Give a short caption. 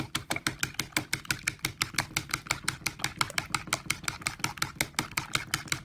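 Raw eggs being beaten in a bowl with a plastic utensil.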